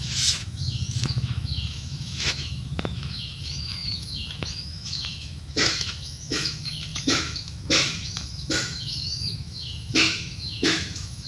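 Small birds chirping, with a run of irregular short knocks or rustles close by, the loudest near the end.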